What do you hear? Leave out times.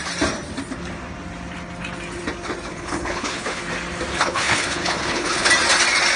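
Hydraulic scrap-handling machinery (excavator with a grapple and a scrap-metal container shear) running with a steady hum, broken by loud clanks and crashes as scrap metal is dropped into the shear's hopper.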